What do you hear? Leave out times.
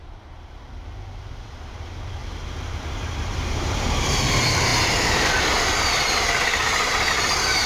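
A train approaching and passing close by.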